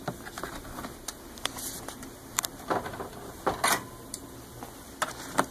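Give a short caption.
Irregular metal clicks and scrapes of a thin screwdriver and pliers working at a crimped hose clamp on a pump's hose fitting, prying the clamp open at its seam.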